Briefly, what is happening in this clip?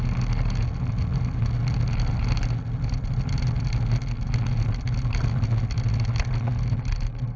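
Steady wind rumbling over a bicycle-mounted action camera's microphone as the bike moves at race speed.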